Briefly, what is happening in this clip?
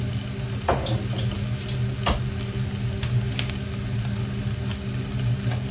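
Kitchen sounds at the stove: a steady low hum runs underneath scattered clicks and knocks of utensils against a pot.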